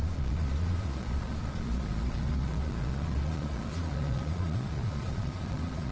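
City bus heard from inside the passenger cabin: a steady low engine and road rumble as it drives, with a thin steady whine above it.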